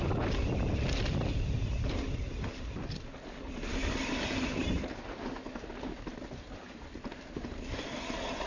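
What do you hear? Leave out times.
Wind buffeting the microphone over the clatter of a Yeti SB130 mountain bike descending a steep rock garden: tyres rolling and knocking over rock and dirt, with frame and chain rattling.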